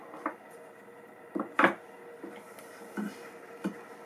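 A few short clicks and knocks of a sharpening stone and a steel engraving tool being handled and set down on a wooden bench, the loudest a sharp knock about two seconds in, over a faint steady hum.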